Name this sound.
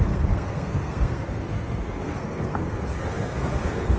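surf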